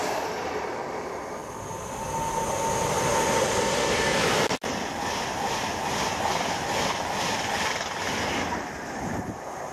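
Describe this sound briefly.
Trains running past one after another, wheels clattering on the rails, each swelling and fading as it goes by.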